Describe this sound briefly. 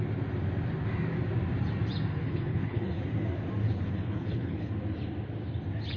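Steady low mechanical rumble, with brief bird chirps a few times over it.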